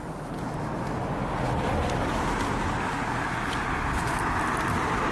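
A car coming along the road towards the listener, its tyre and engine noise swelling steadily and loudest near the end.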